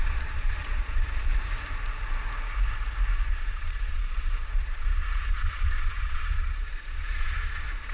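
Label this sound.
skis on snow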